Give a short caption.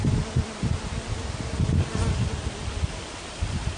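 Flying insects buzzing around flowers over a steady outdoor hiss.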